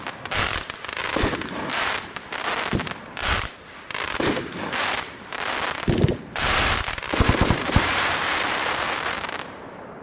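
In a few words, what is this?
fireworks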